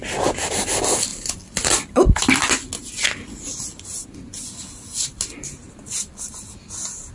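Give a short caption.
Paper being folded over chipboard and pressed and rubbed flat by hand: irregular rustling, crinkling and rubbing strokes with scattered light taps and clicks.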